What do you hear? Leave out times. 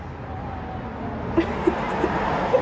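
Short, high-pitched whimpering vocal squeaks in small bunches.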